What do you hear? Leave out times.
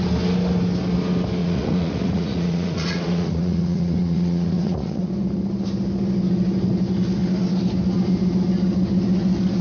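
Cruise boat's engine running with a steady low hum, heard from on deck.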